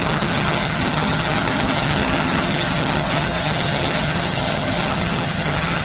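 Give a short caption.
AgustaWestland HH-101 Caesar helicopter's three turbine engines and five-bladed main rotor running steadily as it taxis on the ground, the sound slowly fading as it moves away.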